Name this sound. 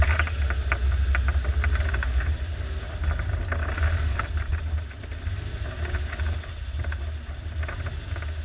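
off-road vehicle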